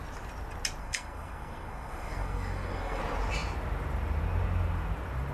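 A DC power plug pushed into a cable modem's circuit board, two sharp clicks about half a second in, followed by a low steady hum that grows louder.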